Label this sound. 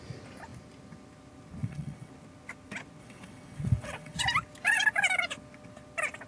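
cable plugging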